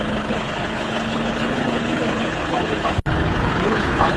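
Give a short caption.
Pickup truck engines idling close by, a steady hum under background voices.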